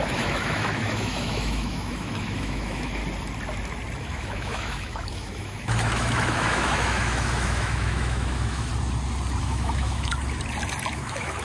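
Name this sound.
ocean waves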